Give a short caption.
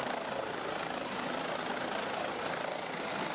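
Turbine tour helicopters running on a helipad: a steady, loud rush of rotor and turbine noise with faint low engine tones underneath, unchanging throughout.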